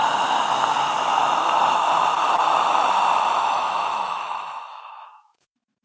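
A long, audible human exhale releasing a held breath, one steady rush of breath lasting about five seconds that fades away near the end.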